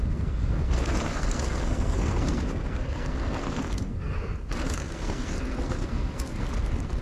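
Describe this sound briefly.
Wind rushing over the camera microphone, with tyres rolling over loose gravel and dirt, as a mountain bike descends at high speed.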